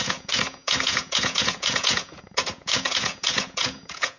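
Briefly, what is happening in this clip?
Manual typewriter being typed on.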